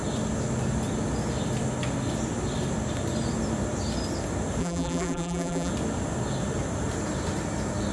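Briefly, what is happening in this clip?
Steady background hum and hiss, with faint chirps now and then.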